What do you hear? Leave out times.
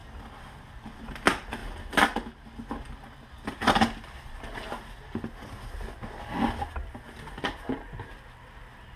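A cardboard shipping box being torn open by hand and its flaps and packing pulled back.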